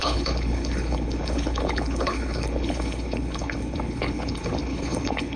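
Chicken afritada stew in thick tomato sauce simmering in a stainless steel pot, its bubbles popping irregularly, while a wooden spatula stirs through it, with one sharper click about a quarter second in.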